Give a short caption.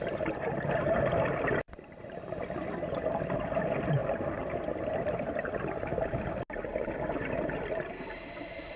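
Scuba regulator breathing picked up underwater through a camera housing.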